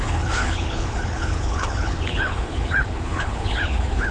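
A bird calling a rapid series of short, identical notes, about two to three a second, over a steady low rumble.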